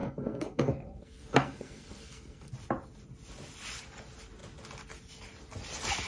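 A few light knocks of craft supplies being set down on a wooden tabletop, then sheets of specialty paper and card rustling and sliding as they are laid out, growing louder near the end.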